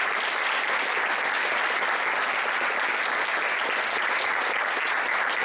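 Large audience applauding steadily, a dense wash of clapping.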